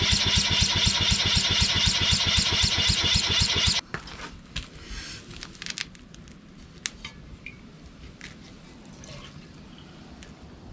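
Electric starter cranking a small single-cylinder engine through a ring gear on its flywheel fan: a fast, even beat of compression strokes for about four seconds without the engine catching, then it cuts off abruptly. The owner puts the hard starting down to compression that is too high. Faint clicks and rustles follow.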